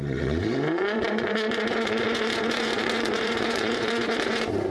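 Nissan GT-R R35's twin-turbo V6, tuned to 800 hp and fitted with a Boost Logic exhaust, revved while stationary. It climbs quickly from idle, is held high for about four seconds, then drops back to idle.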